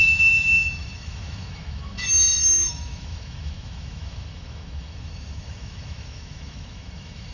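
Freight car wheels squealing on curved track as a train of tank cars rolls past, over a steady low rumble. Two loud high-pitched squeals, the first lasting about a second from the start, the second about two seconds in, then fainter squealing near the end.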